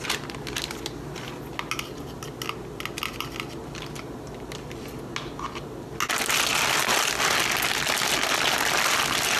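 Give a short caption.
Plastic zip-top bag crinkling as it is handled while sauce is spooned into it from a plastic bowl, with small scrapes and clicks of the spoon.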